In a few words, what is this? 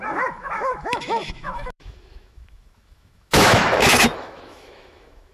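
dogs, shotgun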